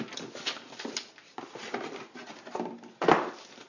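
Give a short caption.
Paper manual and setup sheets rustling and being leafed through, with irregular scrapes and knocks of cardboard packaging being handled.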